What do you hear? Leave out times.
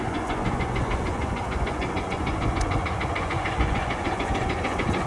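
Engine of an aircraft tow tractor running steadily with a fast, even ticking clatter.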